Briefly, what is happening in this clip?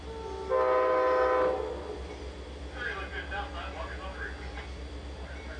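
Amtrak train 30's locomotive horn, approaching.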